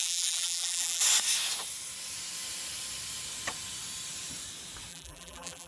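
Plasma cutter cutting through a seized bolt on a bulldozer blade's cutting edge: a loud, steady hiss that cuts off about a second in, after which a much fainter steady hiss carries on.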